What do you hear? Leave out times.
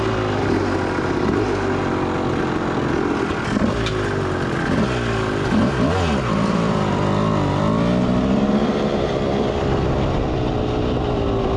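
1992 Kawasaki KX250's single-cylinder two-stroke engine being ridden, revving up and down again and again as the throttle is opened and closed.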